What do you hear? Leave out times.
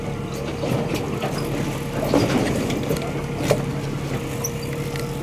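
Boat's outboard motor running steadily with a constant hum. Scattered knocks and clicks come from handling gear on the boat.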